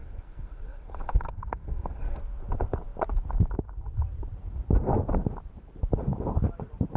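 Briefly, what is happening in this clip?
Handling noise from a hand-held action camera: irregular knocks and rubbing as it is moved and turned, over a low rumble of wind on the microphone.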